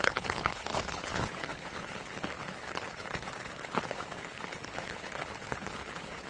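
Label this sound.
rain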